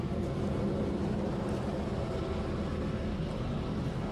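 Airbus A321neo jet engines running at taxi power as the airliner rolls along the taxiway, a steady low rumble.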